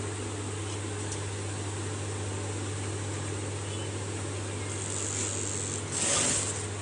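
Industrial sewing machine's motor humming steadily while a zipper is sewn onto white fabric, with one short, louder burst of sound about six seconds in.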